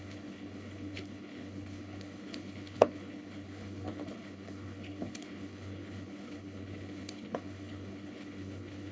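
Scissors snipping paper in short, scattered clicks, the loudest about two and a half seconds in, over a faint steady low hum.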